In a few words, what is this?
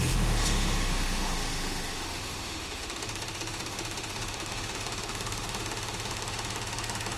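tractor engine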